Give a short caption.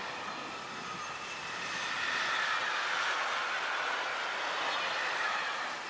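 Container freight train hauled by an SNCF BB 22200 electric locomotive, running by close.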